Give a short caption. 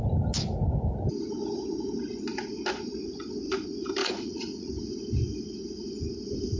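A few sharp clicks and knocks from hands handling an RC car.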